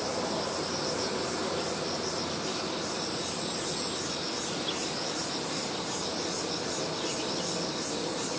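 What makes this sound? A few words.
insects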